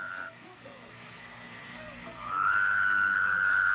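A steady high tone cuts off about half a second in, leaving quieter background voices. About two and a half seconds in, a loud, sustained horn-like tone glides up and then holds steady.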